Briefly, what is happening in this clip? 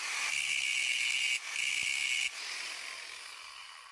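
A hand-held angle grinder with an abrasive disc grinds the steel blade of a slaughtering machete. Its high-pitched whine rises and dips in repeated passes as the disc bites the metal.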